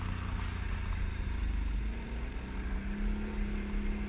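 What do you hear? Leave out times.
ATV engine running while riding, its note dropping and climbing again several times as the throttle is eased off and opened, over a strong low rumble.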